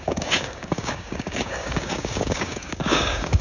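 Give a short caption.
Footsteps crunching in snow on a walk.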